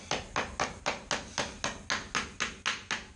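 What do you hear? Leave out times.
Rubber mallet tapping a rubber T-molding transition strip down into its track, working along it from one end.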